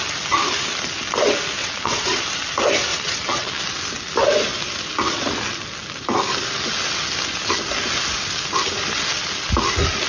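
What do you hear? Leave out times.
A metal spoon scrapes and clinks against a metal kadai as cooked rice is stirred and tossed through a hot tempering, over a steady frying sizzle.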